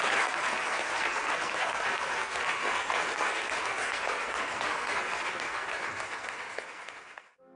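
Audience applauding, loudest at first and gradually fading, cut off abruptly about seven and a half seconds in.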